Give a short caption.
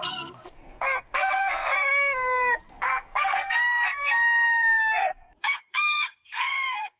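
Roosters crowing one after another: about a dozen separate cock-a-doodle-doos from different birds, each a loud pitched call ending in a long held note, with abrupt breaks between crows.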